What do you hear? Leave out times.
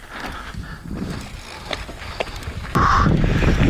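Downhill mountain bike ridden fast over a dry, rocky dirt trail: wind rushing over the bike-mounted camera's microphone, with the tyres and bike rattling and knocking over rocks and bumps.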